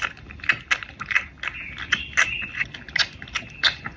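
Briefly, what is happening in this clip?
A cat sucking milk from a small feeding bottle.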